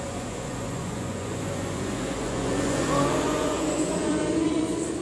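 A steady rushing noise swells about halfway through and eases near the end, largely covering a group of voices still singing faintly underneath.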